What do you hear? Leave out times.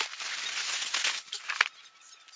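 Plastic wrapping and a cardboard box rustling and crinkling as a packed roll table is pulled out.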